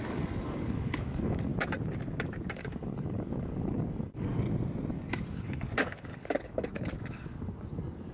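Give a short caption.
Skateboard wheels rolling on concrete, with a series of sharp clacks and knocks of the board against the ground.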